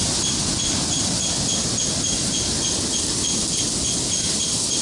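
Cricket chirping in a steady rhythm, about three short high chirps a second, over faint low background noise.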